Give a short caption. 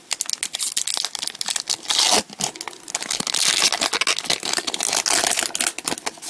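Foil wrapper of a Pokémon TCG booster pack crinkling and tearing as it is opened by hand.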